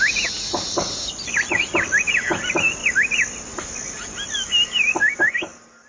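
Several birds calling in quick, sweeping chirps over a steady, high insect drone; the sound fades out near the end.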